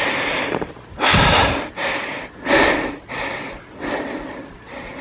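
A man breathing hard into the microphone, about one audible breath every second, the loudest about one and a half seconds in.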